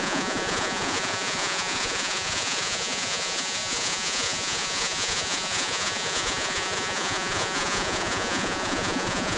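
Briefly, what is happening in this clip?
Nitrous-oxide hybrid rocket motor ignites suddenly and burns with a loud, steady rushing noise, heard on the rocket's own onboard camera and overloading its microphone.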